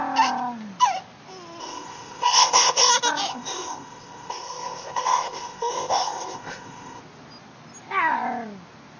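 A baby laughing, squealing and babbling in short high-pitched bursts, with a quick run of giggles about three seconds in and a falling squeal near the end.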